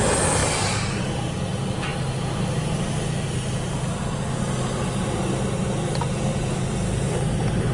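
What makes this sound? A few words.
car wash spray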